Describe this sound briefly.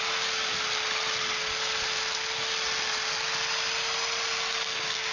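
Corded electric drill running continuously at one steady speed, a high even whine over a hiss, as it spins an improvised grass-cutting attachment held down in short lawn grass.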